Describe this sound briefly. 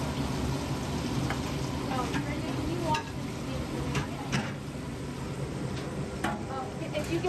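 Food sizzling on a hot flat-top griddle in a busy kitchen, a steady frying hiss over a low mechanical hum, with scattered light clicks and clinks of utensils.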